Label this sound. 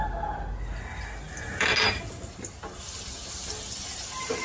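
frying food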